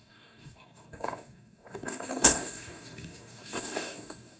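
A dog's green spiky rubber toy ball dropped from its mouth, knocking on the floor and rolling, with the dog mouthing and shuffling around it. The sharpest knock comes about two seconds in, with lighter knocks before and after.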